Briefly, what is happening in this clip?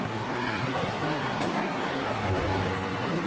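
Steady street traffic noise, an even rush of passing vehicles.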